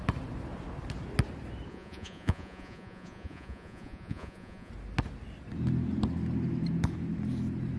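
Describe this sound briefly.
Basketball bouncing on a hard outdoor court, a string of sharp separate bounces.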